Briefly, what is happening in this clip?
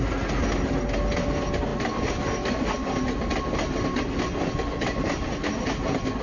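Diesel multiple-unit passenger train passing close by, its wheels clicking rhythmically over the rail joints above a deep, steady rumble.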